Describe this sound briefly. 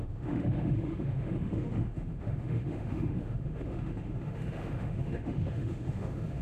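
Steady low rumble of road and engine noise inside a moving car's cabin.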